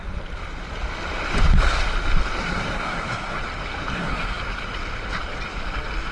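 Off-road vehicle driving along a muddy rutted track, heard through a camera mounted on its body: a steady rushing noise of wind and tyres. Two heavy low thumps come about one and a half and two seconds in.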